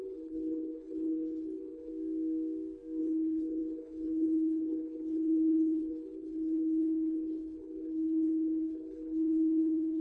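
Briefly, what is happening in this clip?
Several crystal singing bowls ringing together in long, overlapping tones that pulse and swell slowly.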